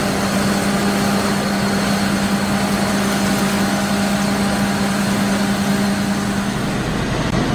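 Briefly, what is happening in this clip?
Vishal 435 combine harvester running steadily while cutting wheat: a constant engine drone over the clatter of its working machinery, with a thin high whine.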